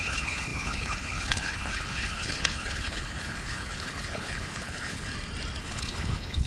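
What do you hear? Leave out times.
Shimano FX spinning reel wound fast on a lure retrieve, a steady whir, over a steady low rumble.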